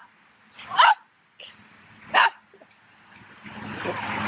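Cavalier King Charles spaniel barking at a duck: three short, sharp barks about a second apart. A steady rushing noise builds up near the end.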